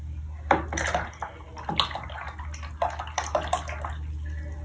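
Paintbrush being swished and rinsed in a water jar: irregular splashing and sloshing with a few sharp taps, most of it in the first four seconds.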